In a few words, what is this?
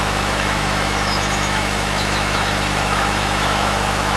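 outdoor ambience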